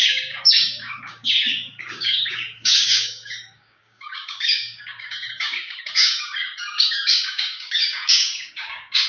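Budgerigars chattering in a rapid run of short, harsh squawks and chirps, with a brief pause about three and a half seconds in.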